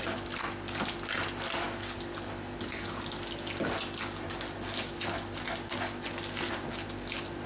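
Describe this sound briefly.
Silicone spatula stirring a wet minced-meat, onion, tomato and olive-oil filling in a glass bowl: irregular squelching with light clicks of the spatula against the glass, over a faint steady hum.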